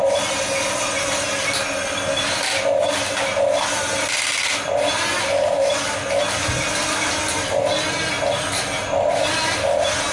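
Small electric motors of a Huina 1550 RC excavator whining in short spurts, about once a second, as the boom, bucket and slew are worked. About four seconds in there is a brief scraping hiss.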